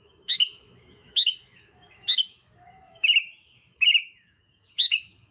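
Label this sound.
bulbul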